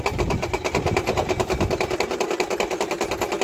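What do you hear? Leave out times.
A flag on a pole flapping hard in strong wind: a rapid, even fluttering rattle, with wind rumbling on the microphone.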